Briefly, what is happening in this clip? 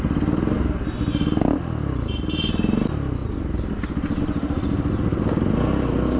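Bajaj Pulsar RS200's single-cylinder engine running through a loud exhaust at low road speed, the engine note rising and falling with the throttle.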